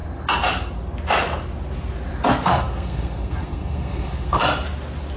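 Small ceramic spice bowls clinking against a blender jar as salt and pepper are tipped in: about six short, sharp clinks and taps, the loudest near the end.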